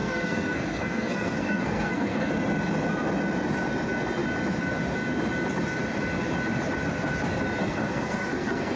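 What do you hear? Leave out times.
Freight train of tank cars rolling steadily through a grade crossing, wheels clicking over the rail joints. The crossing warning bell rings steadily as a high tone over the rumble.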